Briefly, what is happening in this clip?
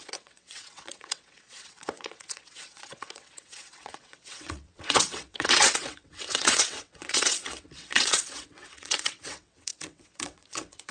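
Slime being stretched, folded and squeezed by hand, with dense crackling and popping as air pockets burst. Later come two sharp pops.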